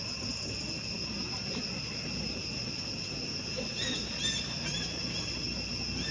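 Steady high-pitched drone of insects, with a few short high chirps over it in the second half.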